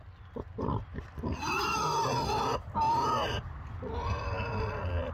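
A sow grunts briefly, then squeals loudly in two long high cries and once more, more quietly, near the end. She is reacting to a penicillin injection given near her ear.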